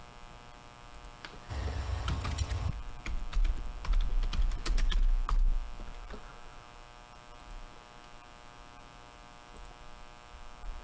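Typing and clicking on a computer keyboard and mouse, the keystrokes bunched between about two and a half and five and a half seconds in, over a low steady electrical hum.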